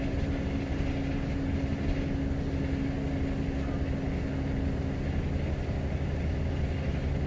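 Scania L94UB Wright Solar single-deck bus under way, heard from inside the saloon: a steady low rumble and hum from the engine and drivetrain. A higher engine tone drops away about five seconds in.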